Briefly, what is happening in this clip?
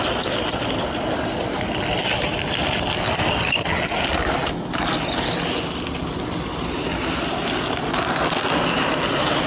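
HO-scale model train rolling along its track, a steady rumble of wheels and motor with many small clicks.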